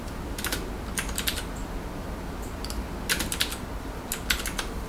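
Computer keyboard keys clicking in short clusters of a few keystrokes with pauses between, as code is copied, pasted and edited.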